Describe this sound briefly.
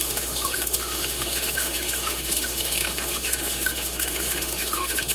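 Aquarium water bubbling and trickling steadily as air streams up from an air line, with a steady low hum underneath.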